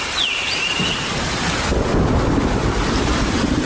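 Steady heavy rain, with a low rumble of thunder swelling in about two seconds in. Near the start a brief whistle-like tone falls in pitch and then holds.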